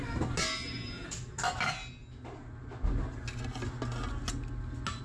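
Metal kitchenware clattering: an aluminium pot lid clanks with a brief metallic ring in the first two seconds, then a metal ladle scrapes and taps against the inside of an aluminium pot while soup is scooped out.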